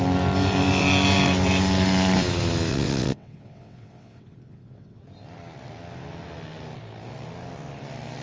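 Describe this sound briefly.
ATV engines revving hard as quads accelerate off the line in a dirt drag race, pitch climbing steadily.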